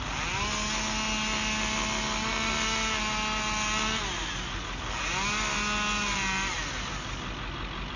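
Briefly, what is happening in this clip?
A chainsaw revving up, holding and dropping back several times while cutting, over the steady low hum of the bucket truck's engine.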